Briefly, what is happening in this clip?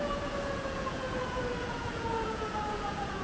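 A siren wailing, its pitch falling slowly and steadily, over a steady low rushing noise.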